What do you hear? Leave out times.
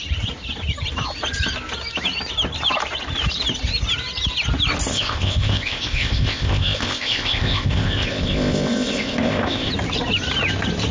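Newly hatched Sasso × Rhode Island Red cross chicks peeping continuously in quick, high chirps, with lower clucking calls from chickens now and then.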